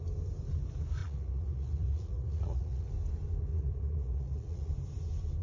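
Low, steady rumble inside a moving car's cabin: engine and road noise while driving.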